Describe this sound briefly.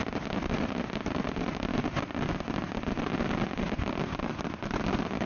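Daytime fireworks barrage: a dense, unbroken rattle of bursting shells and firecracker bangs, with a few louder reports standing out.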